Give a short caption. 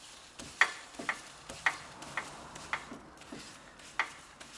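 Metal clicks and knocks from the winch hook and its coupler being handled.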